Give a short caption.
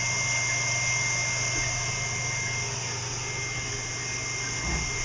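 Steady rushing hum of an insulation blowing machine pushing loose-fill insulation through a flexible hose.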